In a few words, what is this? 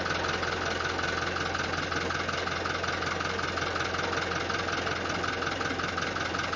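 tractor engine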